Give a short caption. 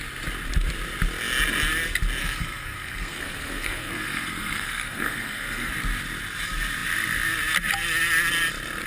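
Motocross bike engine revving up and down as the rider works the throttle, heard close from a helmet camera over heavy wind rush on the microphone, with occasional sharp knocks.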